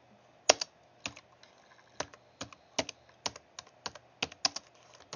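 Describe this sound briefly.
Typing on a slim, low-profile computer keyboard: quick, irregular runs of soft key clicks, broken by short pauses.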